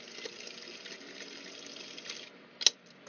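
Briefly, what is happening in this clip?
Wire balloon whisk beating a syrupy coffee, sugar and hot-water mixture in a ceramic bowl: a steady wet clatter of the wires against the bowl, whipping it toward dalgona foam, with a few sharper clicks.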